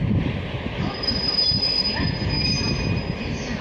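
Steel wheels of a JR East DE10 diesel-hydraulic locomotive squealing on the rails as it moves slowly, a high squeal holding for about two seconds in the middle over a low rumble.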